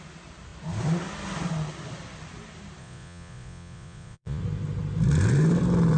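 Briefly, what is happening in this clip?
Lexus LS460's 4.6-litre V8 exhaust idling and free-revving in three short blips per setting: first through the stock exhaust.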